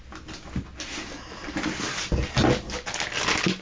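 Irregular rustling of plastic bags and light knocks of hard plastic CGC slabs being handled, loudest a little past halfway.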